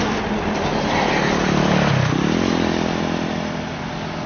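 Sumitomo 265 excavator's diesel engine working under load. About two seconds in its pitch drops, then it runs steady at a lower pitch.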